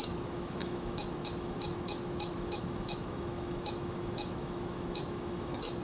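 Bully Dog GT gauge tuner beeping once for each button press while its parameter menu is scrolled: about a dozen short, high-pitched beeps at an uneven pace, some coming in quick succession.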